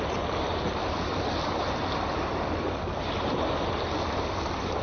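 Small waves lapping and washing over a pebble shore, a steady wash of water with a slight swell about three and a half seconds in.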